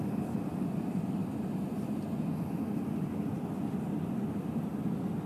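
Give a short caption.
Steady cabin noise of an airliner descending on approach: the low, even rumble of the engines and rushing air heard from a window seat, with a few faint clicks.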